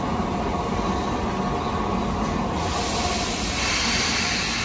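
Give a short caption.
Keisei 3500-series electric commuter train standing at the platform with a steady low rumble.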